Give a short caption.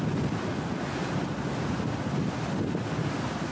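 Motorboat under way: steady wind buffeting on the microphone over the boat's engine and water rushing along the hull.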